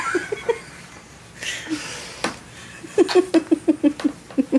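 A woman laughing: a brief giggle at the start, then a run of quick, short laughs, about five a second, from about three seconds in.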